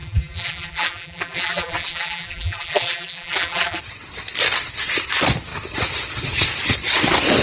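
Paper towel wrapping being pulled open and torn by hand: irregular rustling and crinkling with a few sharper crackles.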